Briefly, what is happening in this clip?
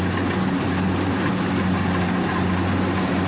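Kubota DC70 rice combine harvester running under load while cutting standing rice. Its diesel engine makes a steady low hum, and the cutting and threshing machinery adds a loud, even rush.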